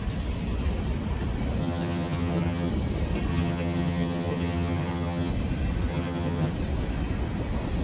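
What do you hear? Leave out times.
Freight train of empty grain cars rolling past, a steady loud rumble and rattle of steel wheels on the rails.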